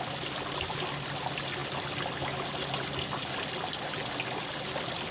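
Water trickling and splashing steadily into a boat's fish wet well, with a low steady hum beneath.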